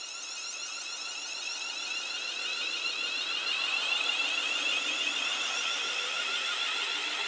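Class 350 Desiro electric multiple unit passing at speed, its traction motors giving a high-pitched whine of several tones. The whine grows louder as the train approaches and peaks about four seconds in as it passes close by.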